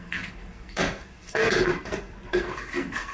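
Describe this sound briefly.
Hard plastic knocks and clatter as a countertop blender jug and its lid are handled and fitted: a string of sharp, irregular knocks.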